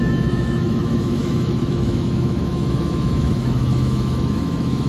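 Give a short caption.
Hydraulic scrap steel baler running: a steady hum from its electric motor and hydraulic pump, with no distinct impacts.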